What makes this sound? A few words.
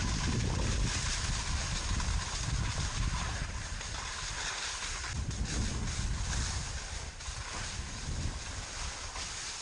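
wind noise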